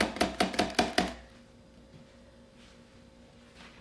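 A spoon stirring flour into a yeast starter in a plastic tub, tapping against the tub's sides in a quick run of about six taps a second for just over a second.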